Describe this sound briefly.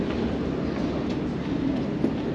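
Street ambience in a pedestrian lane: passers-by talking over a steady low rumble, with a few short clicks.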